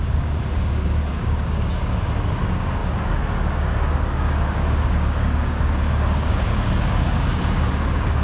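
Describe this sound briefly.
City street traffic: cars driving past close by, their engine and tyre noise swelling and fading over a steady low rumble.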